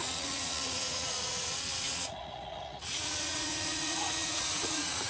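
Small electric motors of a toy remote-control excavator whirring. The steady whine steps up and down in pitch as different movements start and stop, with a short break a little past halfway.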